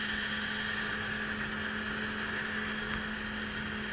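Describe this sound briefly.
Snowmobile engine running steadily at cruising speed, with rushing wind as the sled crosses the snow.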